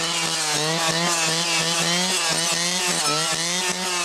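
A two-stroke brush saw engine runs at high speed, its pitch wavering a little as the blade is swept through small conifers. The sound fades away near the end.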